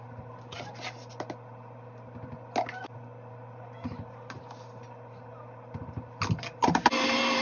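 Countertop blender switched on about three quarters of the way in, then running steadily at full speed with a steady whine as it blends a shake. Before that come scattered light clinks and knocks of a powder scoop against the tub and the jar.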